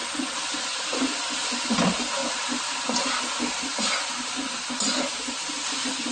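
Thin-sliced beef brisket frying in a wok with chili flakes, green onion and garlic: a steady sizzle while it is stirred, with a few sharp clicks of the spoon against the pan.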